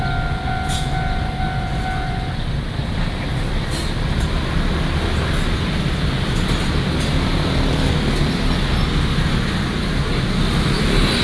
Ln., Qingnian Rd., East Dist., Tainan City - In the railway level road
In the railway level road, Traffic sound, Train traveling through
East District, Tainan City, Taiwan, 31 January